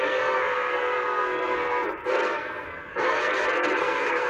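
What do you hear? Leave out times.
Milwaukee Road 261, a 4-8-4 steam locomotive, blowing its steam whistle for the road crossing in a series of long blasts with short breaks, several notes sounding together.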